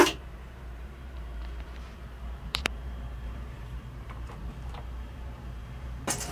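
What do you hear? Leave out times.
Train vacuum toilet flushing.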